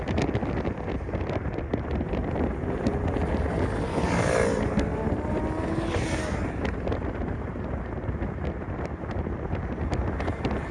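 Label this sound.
motorcycle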